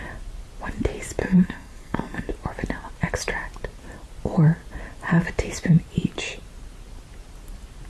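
A woman whispering, reading out a recipe's ingredient list in short phrases.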